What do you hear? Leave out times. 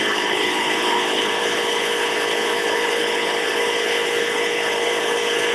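Tormach PCNC 1100 CNC mill roughing a steel block with an end mill under high-pressure flood coolant: the spindle runs at a steady pitch over the hiss of the coolant spray and cutting.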